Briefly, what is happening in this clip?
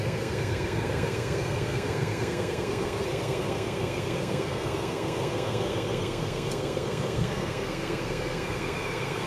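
Steady engine and tyre noise of a car driving slowly, heard from inside the cabin.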